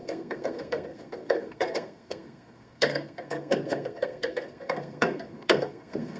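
Screwdriver tightening screws into the metal frame of a gas-pump canopy light fixture: a run of quick, irregular clicks, with a short pause about two and a half seconds in before the clicking resumes.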